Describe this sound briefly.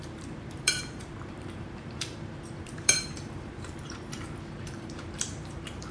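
Metal chopsticks and a spoon clinking against ceramic bowls while eating noodles: scattered sharp clinks.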